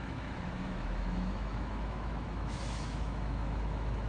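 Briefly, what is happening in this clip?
Heavy Mack wrecker tow truck running as it pulls past under load, towing a fire engine.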